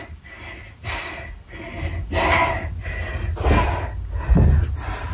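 A person breathing hard after a set of plyometric squat jumps: about five heavy breaths, roughly one a second, as they recover from the exertion.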